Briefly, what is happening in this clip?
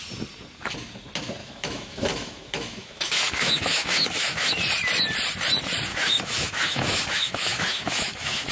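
Hand pump inflating an air swag.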